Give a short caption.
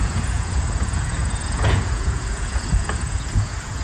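Steady high-pitched chorus of crickets and other insects on a late-summer evening, over a low rumble.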